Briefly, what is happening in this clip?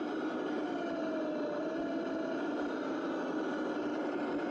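RC scale Land Rover Defender crawler driving slowly over rubble, its motor giving a steady hum whose pitch wanders slightly with the throttle.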